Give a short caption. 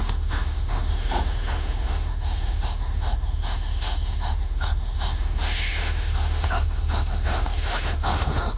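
Vizsla panting after chasing and tugging on a toy, with scattered small clicks and rustles.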